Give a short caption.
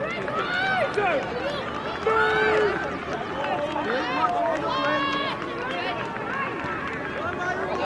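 Several overlapping voices shouting and calling out indistinctly, many of them high children's voices, during youth rugby play.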